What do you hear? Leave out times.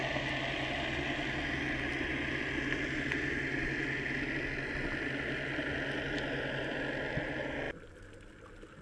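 A boat's engine running steadily, heard underwater as a constant droning hum.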